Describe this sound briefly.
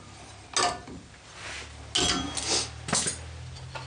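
Metal clinks and clicks of steel drum-brake hardware: a shoe hold-down spring and retainer being pressed and twisted onto its pin with locking pliers, and the brake shoe shifting against the backing plate. It comes in short clusters of clinks.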